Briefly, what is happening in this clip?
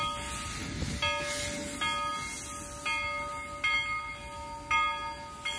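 Narrow-gauge 2-8-0 steam locomotive No. 425 getting under way.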